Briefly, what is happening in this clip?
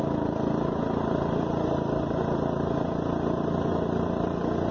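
Four-wheeler (ATV) engine running steadily as it drives along.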